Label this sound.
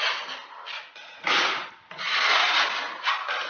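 filling knife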